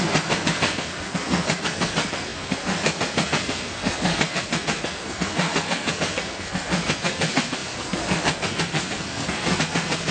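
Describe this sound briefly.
Loaded coal cars rolling past.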